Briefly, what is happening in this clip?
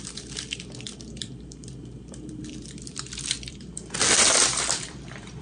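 Handling of a red mesh bag of onions: faint small clicks and rustles.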